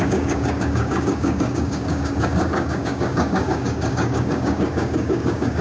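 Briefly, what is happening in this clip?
Kobelco excavator running with a crusher bucket grinding stone, a fast, steady clatter of rock being crushed and falling out as gravel, over the excavator's diesel engine.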